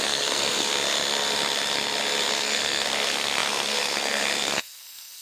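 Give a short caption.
Ryobi HP impact driver hammering a 6-inch lag screw into dense wood at full trigger, a steady loud rattle under load.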